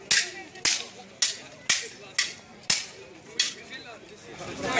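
Gatka sparring: a stick or chain weapon cracking against a round dhal shield in a quick, steady run of sharp strikes, about two a second. A louder, rougher clash comes near the end.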